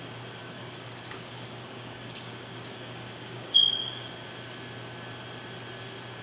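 Steady hum of kitchen ventilation, with a few faint scrapes of a hand peeler on a celery stalk. About three and a half seconds in, a short, loud high-pitched ping rings out and fades within half a second.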